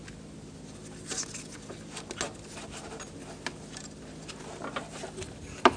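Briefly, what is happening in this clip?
Gloved hands working a rubber serpentine belt onto engine pulleys: soft rubbing with scattered light clicks and taps, over a faint steady low hum.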